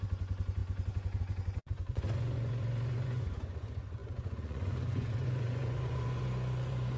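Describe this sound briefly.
Polaris ATV engine started with the key: a few clicks.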